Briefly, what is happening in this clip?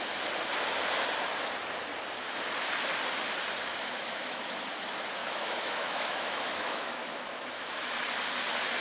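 Sea waves washing onto a rocky shore.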